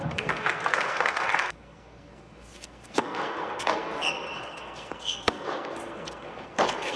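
Indoor tennis: a ball thud and a spell of crowd clapping that cuts off abruptly about one and a half seconds in, then a rally with sharp racket hits on the ball every second or two and short high squeaks of shoes on the hard court.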